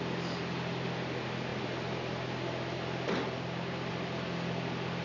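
Steady motor hum with a constant low drone, and one sharp click a little over two and a half seconds in.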